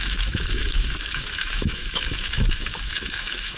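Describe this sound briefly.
Underwater reef ambience: a dense, continuous crackle of snapping shrimp, with a few louder single clicks.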